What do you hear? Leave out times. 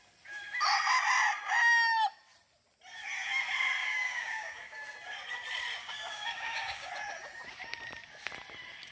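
Many gamecocks crowing one after another and over each other, with some clucking, broken by a few short lulls.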